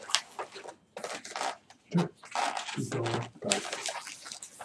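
A long white latex modelling balloon being twisted and handled into leg segments, the rubber squeaking and rubbing in short, irregular squeaks.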